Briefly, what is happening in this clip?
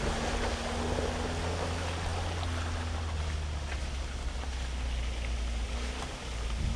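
Off-road vehicle engine running steadily at low speed, under a constant rushing of wind on the microphone.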